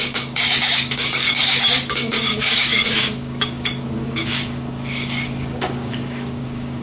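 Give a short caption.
Metal chak-pur sand funnel being rasped with a ridged scraper rod, a fast grating that sets the coloured sand trickling out in a fine stream. It comes in three spells.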